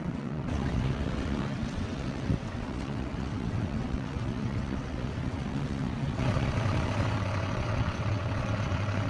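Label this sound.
street traffic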